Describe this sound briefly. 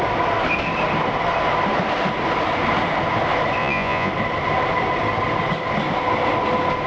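Inside a London Underground D stock train running between stations: steady wheel and running noise with a motor whine that climbs slowly in pitch as the train gathers speed. There are a few sharp clicks.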